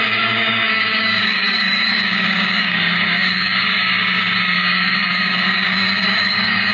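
Brushless motors and propellers of an FPV acro quadcopter, heard from its onboard camera: a steady buzz over a rushing hiss, the pitch dipping slightly about three seconds in and then rising back.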